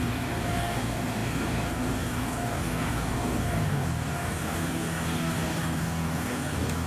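Kubota DC70 combine harvester's diesel engine running loud and steady as the machine moves on its tracks, with a thin whine over the engine; the engine note changes about three and a half seconds in.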